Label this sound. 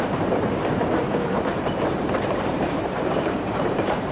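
passenger train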